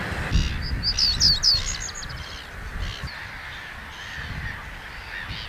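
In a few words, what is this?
reed bunting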